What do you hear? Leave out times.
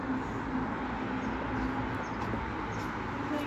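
Street traffic noise.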